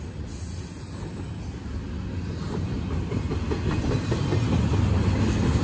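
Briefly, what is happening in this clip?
Double-stack intermodal train's container well cars rolling past close by.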